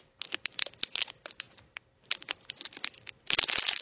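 Plastic Gobstoppers candy packet squeezed and pinched close to the microphone: irregular sharp crinkles and crackles that thicken into a dense, loud burst near the end.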